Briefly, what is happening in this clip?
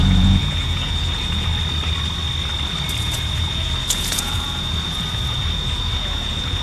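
Steady high-pitched trill of calling insects, one unbroken tone.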